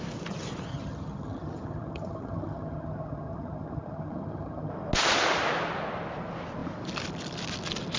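Keller Pyro Cracker firecracker going off about four and a half seconds in: a single sharp, loud bang whose echo fades away over a second or so.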